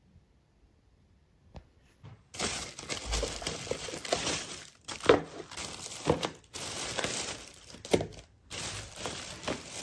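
Crinkling and rustling of packaging being handled, an irregular crackle with many small clicks that begins about two seconds in.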